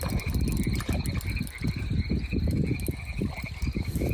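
Frogs calling in a steady pulsing chorus at the water's edge, under irregular low thumps and rustling close to the microphone.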